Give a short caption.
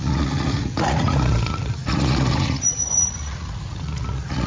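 Tiger roars, several long ones one after another, played as a recording.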